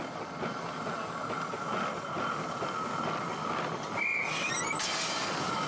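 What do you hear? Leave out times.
Steam train running: a steady rush of rolling rail noise.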